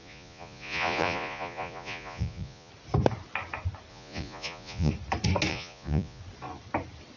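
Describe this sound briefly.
Irregular light taps, clicks and scratchy rustling: a cat and a fox moving about on a box top, paws and claws on the board.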